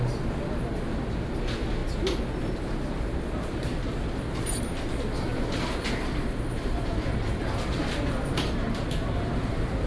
Eslite Bookstore, Sec., Xinsheng S. Rd. - Walking inside the bookstore
Walking inside the bookstore
Sony PCM D50 + Soundman OKM II
Daan District, Taipei City, Taiwan